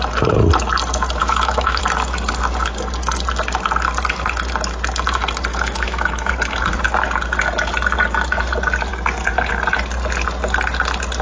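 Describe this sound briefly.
Liquid trickling and dripping steadily.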